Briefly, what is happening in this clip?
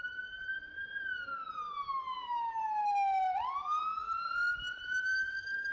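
Emergency vehicle siren wailing.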